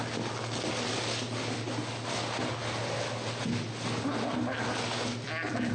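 Paper packaging rustling as a shoe box is unwrapped, irregular and uneven, with a couple of light knocks.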